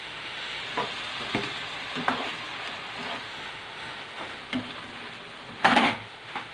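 Shrimp in tomato sauce sizzling in a frying pan just after a little water has been added, while a spatula scrapes and knocks against the pan as the food is stirred. The loudest scrape comes about five and a half seconds in.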